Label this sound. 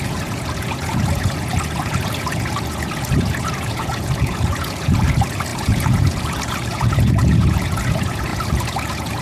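outdoor ambience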